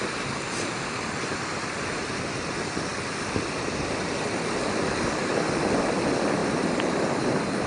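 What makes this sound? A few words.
camping stove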